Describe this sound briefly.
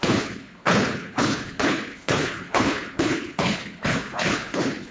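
Sjambok lashing a punching bag over and over in a flowing rhythm.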